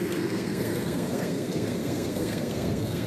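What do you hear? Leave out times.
Rice combine harvester's engine running with a steady drone.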